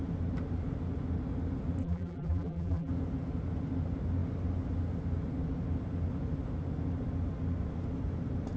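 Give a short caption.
Steady hum of commercial refrigeration compressors running in a rack: a low drone with a steady higher tone, unchanging, with a few faint ticks of tubing being handled.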